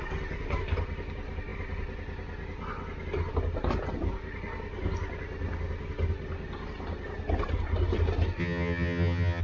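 Honda Africa Twin CRF1000L's parallel-twin engine running at low revs on a steep, rocky gravel descent, with the clatter and knocks of loose stones under the tyres. The rumble and knocking grow louder about seven and a half seconds in.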